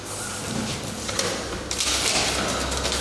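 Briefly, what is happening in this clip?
Ballot slips and a cardboard box being handled: paper rustling, with irregular light knocks and scrapes as hands reach into the box and pull slips out.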